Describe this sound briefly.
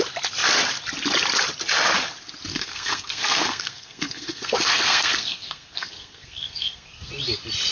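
Fish splashing and flapping at the surface of a shallow, muddy pool.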